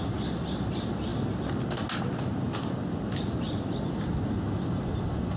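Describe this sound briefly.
Steady outdoor background rumble with a bird chirping in a quick run of faint high notes, and a few sharp clicks.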